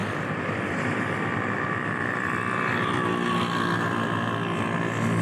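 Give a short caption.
Steady rumbling running noise of a moving passenger train, heard from on board.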